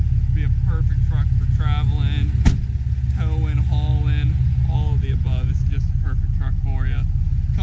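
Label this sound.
diesel engine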